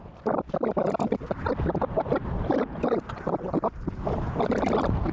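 Wind rumbling on the microphone, with a run of short rustling and knocking handling noises as a braided rope is pulled and uncoiled.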